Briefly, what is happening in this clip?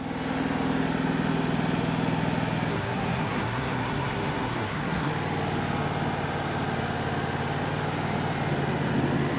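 Wood-Mizer LT35HD sawmill's engine running steadily.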